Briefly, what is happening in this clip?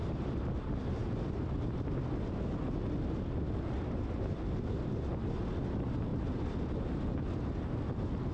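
Steady road noise of a car driving at highway speed: a low tyre-and-engine rumble with wind noise, unchanging throughout.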